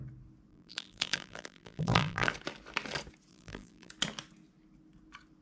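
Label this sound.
slime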